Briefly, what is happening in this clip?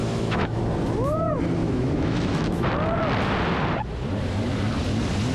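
Jet ski engine running hard, with wind rushing on the microphone and water spray hissing.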